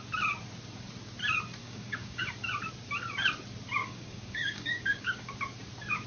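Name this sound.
puppy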